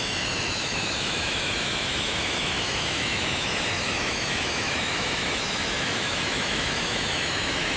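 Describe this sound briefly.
Maltese ground fireworks (nar tal-art), spinning pyrotechnic wheels and spark fountains, burning with a loud, steady rushing hiss. Several whistling tones glide slowly down and back up in pitch above it.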